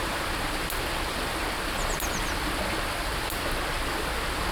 enscherange, rackesmillen, electric fence
At the mill stream close to a sheep field that is secured by an electric fence. The sound of the stream and the electric pulse of he fence.
Enscherange, Rackesmille, Elektrischer Zaun
Am Mühlenbach an einer Scahfsweide die mit einem elektrischen Zaun umgeben ist. Das Geräusch des fliessenden Wassers und des elektrischen Pulses des Zauns.
Au bord du ruisseau du moulin, a proximité d’un champ pour les moutons entouré d’une clôture électrique. Le son du courant et des impulsions électriques de la clôture.
Enscherange, Luxembourg, September 2011